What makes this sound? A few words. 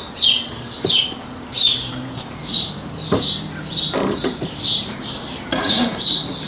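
birds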